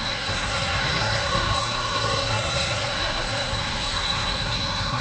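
Battery-electric radio-controlled scale model helicopter in flight: a steady high whine over the low noise of the spinning rotor, holding an even level.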